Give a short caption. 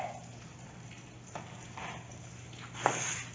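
Metal spoon clinking and scraping against a stainless steel bowl as potato salad is stirred.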